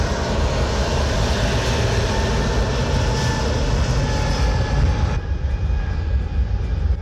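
Jet engines of a twin-engine widebody airliner at high thrust on the runway, a loud steady rumble with a faint whine in it. The sound turns duller about five seconds in as the plane moves on down the runway.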